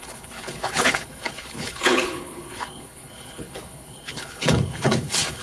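Irregular footsteps and light knocks, with a creak about one and a half seconds in and heavier thuds about four and a half seconds in. A faint, intermittent high chirping sits behind them.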